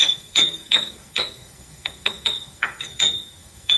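Glass jars holding different amounts of water struck one after another with a wooden mallet, each tap a short glassy ping, the pitch changing from jar to jar with the water level. About a dozen quick taps in two runs, with a short pause about halfway.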